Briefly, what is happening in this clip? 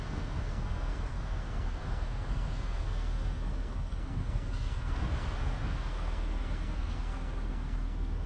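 A vehicle's engine running at low speed with a steady low hum as it rolls forward slowly.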